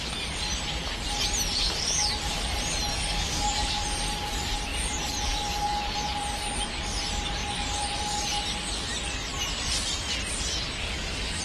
Památník Boženy Němcové, Slovanský ostrov, Praha, Czechia - Spring gathering of starlings
Evening suddently arrived flogs of starlings to Prague. Recorded with Zoom H2N.
sonicity.cz